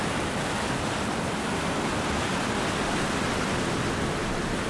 Plage du Pont, Saint-Malo, France - pont's beach
Field recording of the waves on the rocks taken with H4n in stereo mode.
Taken from the rocks, close to the sea.
Nice weather, no wind.
Seagulls.
23 December 2016, 09:22